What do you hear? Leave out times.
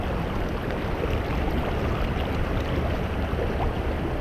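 Shallow, rocky stream water flowing and rippling close by, a steady even rush.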